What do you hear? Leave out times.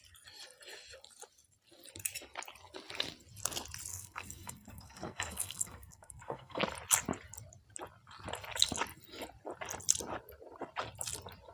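Close-up eating sounds: crunching and chewing raw vegetables and slurping rice noodles, with sharp clicks throughout.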